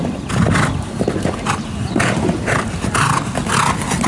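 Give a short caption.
Horse cantering over a sand arena and taking a jump.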